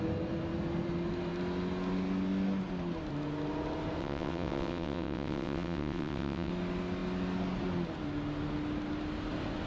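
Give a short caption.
VW Mk1 Golf cabrio's 1.8i four-cylinder petrol engine pulling hard, heard from inside the cabin over road and wind noise.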